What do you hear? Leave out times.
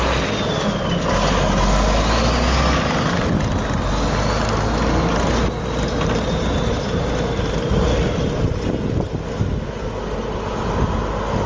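Mack E7 12.0-litre inline-six turbo diesel running steadily.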